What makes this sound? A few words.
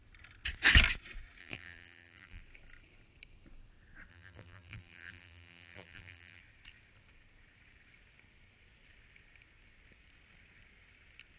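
speargun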